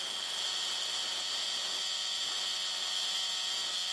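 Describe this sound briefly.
Multirotor drone's electric motors and propellers whining steadily, heard close up from a camera on the drone itself.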